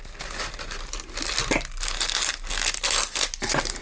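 Crinkling and rustling of a sheer organza gift bag and crinkle-paper filler being handled and opened by hand, with a few sharper crackles through the second half.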